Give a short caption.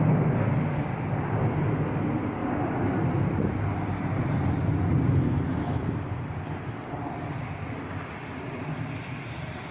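Twin-engine jet airliner passing overhead with its engines running.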